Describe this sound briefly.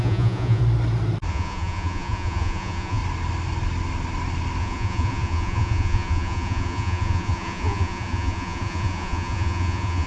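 Mercury outboard motor running steadily at speed while towing, with the wake rushing and wind on the microphone.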